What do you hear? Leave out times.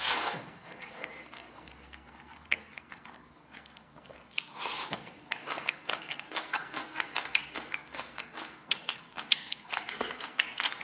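Wooden chopsticks clicking and scraping against a stainless steel bowl as food is shovelled from the rim into the mouth.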